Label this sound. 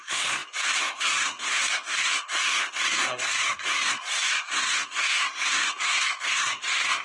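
crosscut saw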